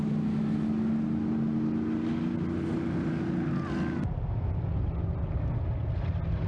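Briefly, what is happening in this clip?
High-performance powerboat engines running hard as the boats speed past, a deep, many-toned engine note.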